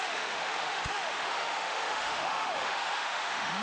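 Steady arena crowd noise from a boxing broadcast, with a man's voice calling out over it and one thump about a second in.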